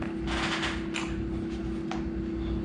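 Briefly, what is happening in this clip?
A person quietly chewing crispy homemade pizza.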